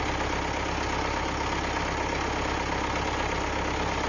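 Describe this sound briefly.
Heavy vehicle or crane engine running steadily.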